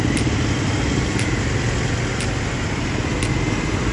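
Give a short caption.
Dense rush-hour road traffic, mostly motorbikes with some cars, running in a steady low rumble.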